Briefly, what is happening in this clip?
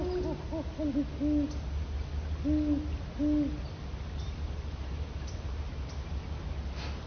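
Phone field recording of two owls hooting back and forth.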